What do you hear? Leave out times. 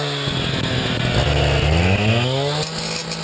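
Gas-powered rotary rescue saw running at high, steady revs as its blade cuts into the carriage bolt heads on a steel door.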